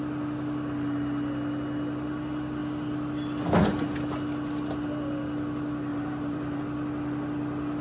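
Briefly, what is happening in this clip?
A recovery truck's engine runs steadily with a constant hum while it winches.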